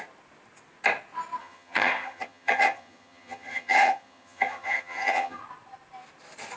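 Kitchen knife slicing yellow bell peppers on a wooden cutting board: a run of short, irregular cuts and scrapes of the blade on the wood, with one sharper knock about two seconds in.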